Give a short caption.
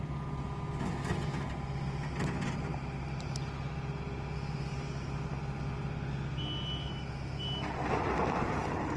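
Kubota SSV75 skid steer's four-cylinder diesel engine running as the loader drives and turns, its engine speed changing a few times.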